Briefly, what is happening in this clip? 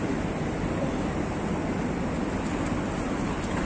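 Pool water splashing and sloshing as a swimmer dives in and swims the crawl, over a steady rushing noise.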